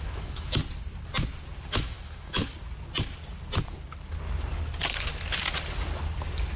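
Steady chopping blows on wood, about seven sharp strikes a little over half a second apart. They are followed by a couple of seconds of crackling rustle and one last blow near the end.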